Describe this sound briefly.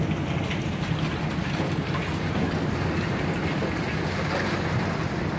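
Several tracked hydraulic excavators running their diesel engines on a demolition site, with steady clatter and scraping of concrete rubble and scrap being worked by the buckets.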